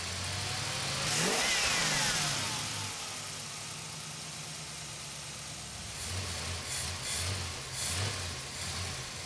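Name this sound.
explosion, car engine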